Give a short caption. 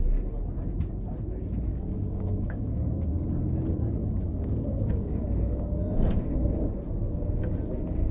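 Irisbus Crealis 18 articulated bus running on its natural-gas engine, a steady low rumble of engine and road.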